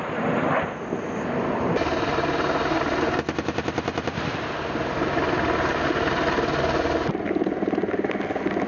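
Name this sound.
helicopter gun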